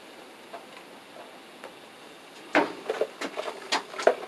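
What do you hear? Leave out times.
Light clicks and taps from someone moving about and handling small objects.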